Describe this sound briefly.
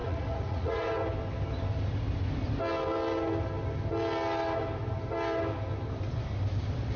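A CSX freight locomotive's air horn sounds a long series of blasts, some long and some short, for the grade crossing, over the low rumble of its diesel engines.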